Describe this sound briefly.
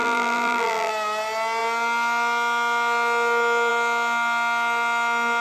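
ACA Cyclone 125 siren sounding a steady tone rich in overtones.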